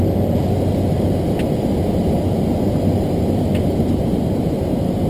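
Steady cabin drone of a Cessna 208B Grand Caravan's Pratt & Whitney PT6A turboprop engine and propeller in flight, heard from the cockpit, with a low hum under it and a few faint clicks.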